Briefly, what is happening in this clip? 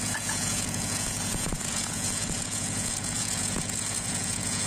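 Stick-welding arc of a 6010 electrode running the root pass on a steel pipe joint: a steady crackling sizzle with scattered sharp pops, over a steady low hum.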